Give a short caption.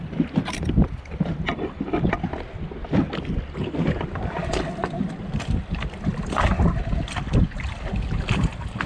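Dinghy outboard motor being pulled over on its recoil starter again and again, turning but not firing: the engine is flooded from over-priming. Short knocks through it, with wind on the microphone.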